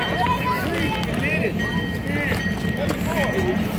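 Voices of several people talking and calling at a distance, with no one close to the microphone, over a steady low hum and a faint steady high tone.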